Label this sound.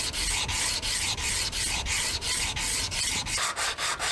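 sandpaper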